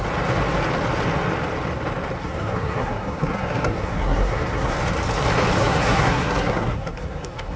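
Steady rain-and-car ambience heard from inside a car: an even hiss over a low rumble, swelling a little about five and a half seconds in.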